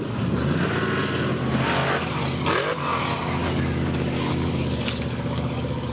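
Formula Offroad buggy engine revving hard under full throttle on a steep climb, the pitch rising sharply near the start and again about two and a half seconds in, then holding a steadier loud note.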